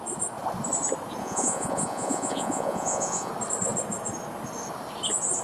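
Crickets chirping faintly, in short high pulsed trills repeated over and over.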